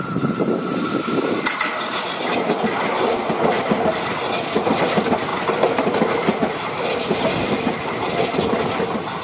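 Alstom X'Trapolis Mega electric multiple unit passing close by, its wheels rumbling and clicking rapidly over the rails. Over this runs a steady high whine that steps up in pitch about one and a half seconds in.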